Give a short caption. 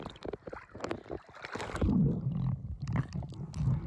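Pool water sloshing and gurgling around a waterproof camera as it dips below the surface.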